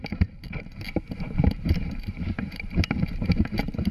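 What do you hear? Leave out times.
A GoPro camera strapped to a running border collie is jolted with every stride, giving a dense run of irregular knocks and clicks over a heavy low rumble of wind and body movement. The sound starts abruptly as the dog sets off.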